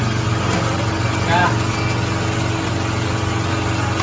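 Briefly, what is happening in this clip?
A steady low machine hum.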